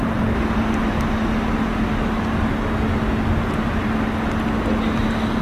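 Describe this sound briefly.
Railway station ambience: a steady electric hum from trains and equipment standing in the station.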